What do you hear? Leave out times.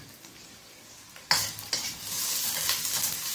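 Small onions and green chilies frying in hot oil in a pan, stirred with a spatula that scrapes and clicks against the pan.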